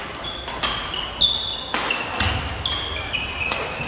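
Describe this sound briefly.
Badminton play on a wooden gym floor: sharp racket hits on the shuttlecock and short, high sneaker squeaks from players' shoes, from more than one court.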